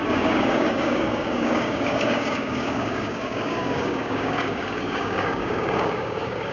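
Radial piston engines of a four-ship formation of Yak-52 and Nanchang CJ-6 propeller aircraft flying past together, a steady loud drone that eases slightly near the end.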